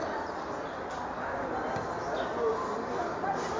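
Players and spectators calling out on a football pitch during play: a steady background of voices with a few short, sharp shouts, the loudest near the end.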